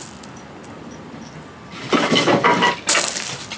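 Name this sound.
seeds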